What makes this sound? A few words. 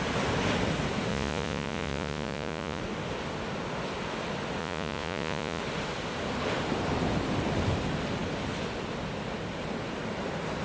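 ocean waves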